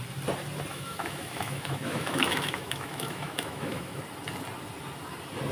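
Water boiling in an aluminium pot on a stove: a steady low rumble with small irregular clicks from the bubbling. About two seconds in, cut long beans are tipped into the boiling water, with a short run of knocks and splashing.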